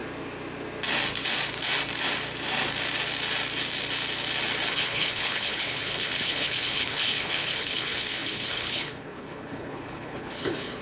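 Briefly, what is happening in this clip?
Arc welding on square steel tubing: a steady crackle in several separate runs.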